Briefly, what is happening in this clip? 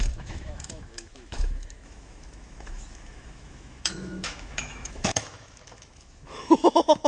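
Freeride mountain bike ridden fast over pavement and asphalt, heard from a bike-mounted camera: wind on the microphone and tyre rumble, broken by sharp clicks and knocks from the bike.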